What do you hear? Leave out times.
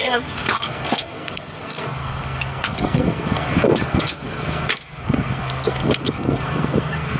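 Heavy stunt scooter with Proto wheels rolling on skatepark concrete, with a run of sharp, irregular clacks and slams as the deck and wheels hit the ground during trick attempts.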